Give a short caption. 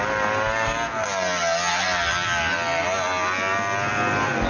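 Auto-rickshaw engines revving, their pitch rising and falling continuously.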